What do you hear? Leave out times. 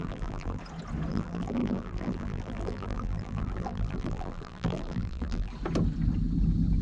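Electric trolling motor humming steadily as the small boat moves, under a wash of water and wind noise with scattered small clicks and a few sharp knocks.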